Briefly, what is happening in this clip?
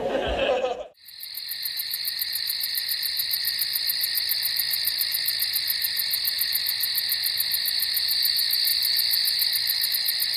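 Crickets chirring in a continuous, steady, rapidly pulsing chorus.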